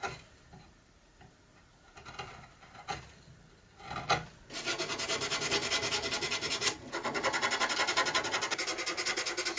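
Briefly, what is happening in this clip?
A small carving gouge paring cherry wood in short, separate cuts, each a brief scrape or click.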